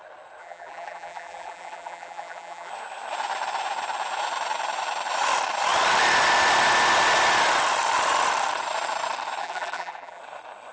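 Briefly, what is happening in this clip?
Makita DJR187 18 V brushless cordless reciprocating saw running with no blade and no load.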